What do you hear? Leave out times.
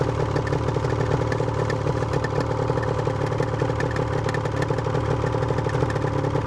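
A small vehicle's engine running steadily at an even speed, with a fast, rough pulse and no revving.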